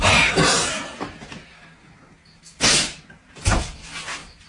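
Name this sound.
stick hit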